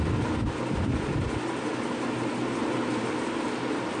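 Whiteboard eraser rubbing across a whiteboard in several quick irregular strokes during the first second and a half, then a steady background hum.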